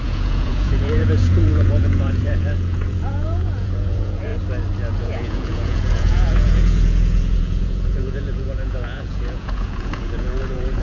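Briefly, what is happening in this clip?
A procession of classic cars driving slowly past one after another.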